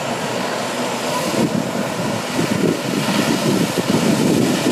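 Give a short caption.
Water jetpack running: the engine of the hose-fed pump craft drones steadily while the water jets rush and spray, with wind buffeting the microphone.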